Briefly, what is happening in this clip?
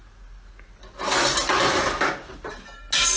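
Several separate crashes and clatters of hard objects breaking, about five in all, with quieter gaps between them.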